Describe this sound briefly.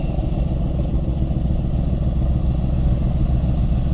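Diesel locomotive of an approaching passenger train running under power, a steady low engine rumble that grows gradually louder as it nears.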